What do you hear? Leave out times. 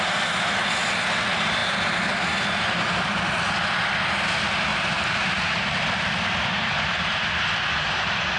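Boeing 737-800's CFM56-7B jet engines spooling up for the takeoff roll.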